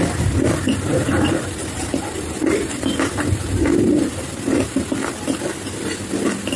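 Close mouth sounds of someone chewing wet chalk with the mouth closed: soft, irregular wet clicks and smacks, a few a second, thinning out toward the end.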